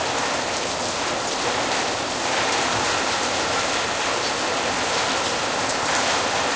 Mild Rain ambience edlarez vsnr